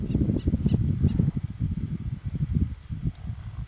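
Wind buffeting the microphone as a low rumble, with a quick run of about five faint, high chirps in the first second and a half.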